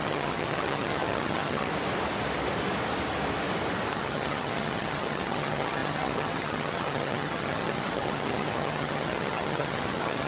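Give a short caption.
Steady rush of water pouring over a low concrete weir into churning white water below.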